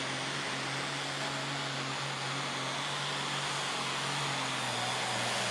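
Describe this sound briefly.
International Hot Farm pulling tractor's engine running hard under load as it drags the weight-transfer sled, its note sagging a little as the sled bogs it down.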